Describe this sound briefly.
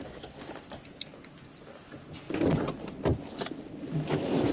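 Chevrolet pickup truck's driver's door being unlatched and pushed open: a few small clicks in the cab.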